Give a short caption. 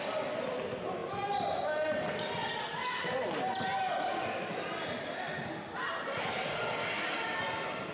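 A basketball bouncing on a hardwood gym floor during play, under constant overlapping voices of players and spectators echoing in a large hall.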